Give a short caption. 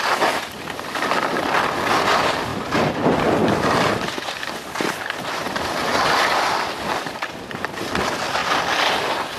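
Skis scraping and carving across snow through a series of turns, each turn a swell of hiss, with wind buffeting the microphone.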